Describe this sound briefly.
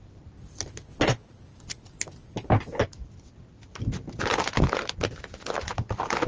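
Brown kraft paper crinkling and rustling in irregular bursts as it is folded and creased around a book, with quiet pauses between bouts of handling.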